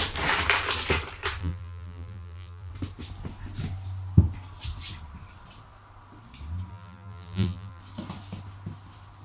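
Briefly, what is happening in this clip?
Young puppies scrambling about on a wooden floor: scattered claw clicks and light knocks.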